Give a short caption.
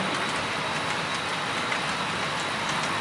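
HO scale model freight train running past: a steady mechanical whir from the locomotives and rolling cars, with scattered light clicks from the wheels on the track.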